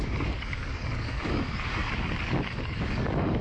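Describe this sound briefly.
Wind rushing over the microphone with the clatter and repeated knocks of a downhill mountain bike on rough ground at speed.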